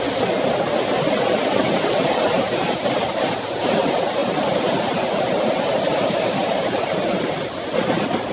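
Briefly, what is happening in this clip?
Steady rush of wind buffeting the microphone, mixed with tyre roar on asphalt, during a fast downhill ride.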